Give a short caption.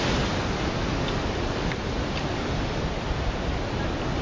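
A raging mountain river rushing over rocks below in white-water rapids, a loud, steady roar of water.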